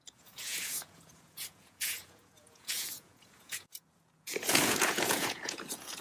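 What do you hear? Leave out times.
Gloved hands digging into and scooping potting soil in a terracotta pot: crunching and rustling in uneven bursts.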